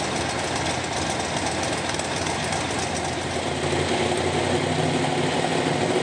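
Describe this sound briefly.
Chevrolet 427 big-block V8 idling just after starting, heard through its chambered side-exit exhaust pipes.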